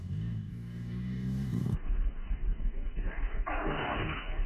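BMW R 1200 GS Adventure's boxer-twin engine revving up and down under throttle on loose ground. About four seconds in, a short burst of gravel spraying from the rear tyre as the bike turns.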